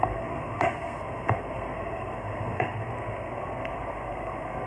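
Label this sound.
fork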